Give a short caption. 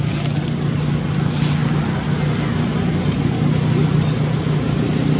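A motor engine running with a steady low drone that slowly grows louder, with faint scattered rustles over it.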